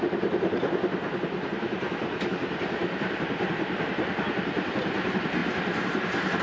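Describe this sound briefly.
Steam locomotive working a passenger train past, its exhaust mixed with the rumble and clatter of the coaches on the rails.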